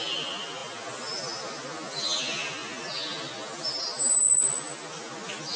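Songbirds calling: scattered faint short chirps, and about four seconds in one loud, thin, very high whistle lasting most of a second that falls slightly in pitch.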